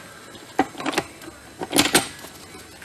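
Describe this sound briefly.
Steel parts of a Honda S40 manual transmission clicking and clinking irregularly as shift-mechanism pieces and the shift rod are worked into place by hand and with a hand tool.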